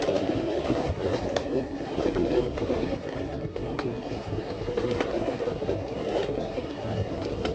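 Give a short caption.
Train running along the track: a steady rumble of wheels on rail, broken by irregular clicks of rail joints.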